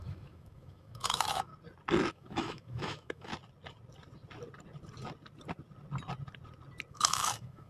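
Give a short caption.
Crunchy bites into crispy fried wafer nuggets coated in breadcrumbs.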